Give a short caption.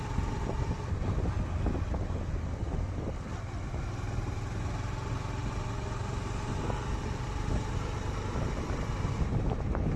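Small motorcycle engine running steadily on the move, under a heavy low rumble of wind buffeting the microphone.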